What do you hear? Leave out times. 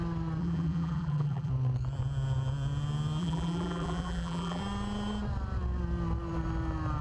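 125cc two-stroke racing kart engine heard from the driver's seat at race pace, its pitch climbing on the straights and falling as the driver backs off for the corners, several times over.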